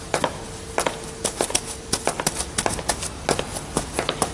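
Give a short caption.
Footsteps of several people on wooden floorboards and a wooden staircase.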